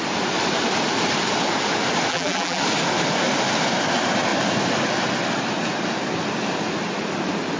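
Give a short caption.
Ocean surf washing over and around shoreline rocks.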